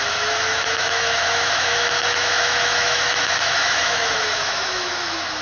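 Built-in smoke evacuator of a Quanta Fresco fractional erbium laser running with a steady whine while the microspot handpiece fires three sets of three quick pops, a little over a second apart, into a wooden tongue depressor. About three and a half seconds in, after the last set, the evacuator winds down and its whine falls in pitch.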